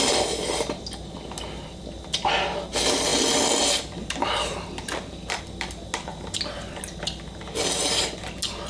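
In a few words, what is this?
slurping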